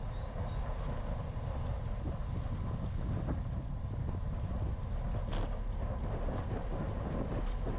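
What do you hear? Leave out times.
Steady rumble of wind buffeting the microphone of a camera carried on a moving bicycle, with road noise and scattered brief knocks.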